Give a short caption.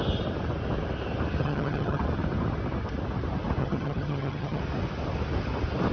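Wind rumbling on the microphone of a camera moving through city traffic, with the steady noise of passing motorbikes and cars underneath.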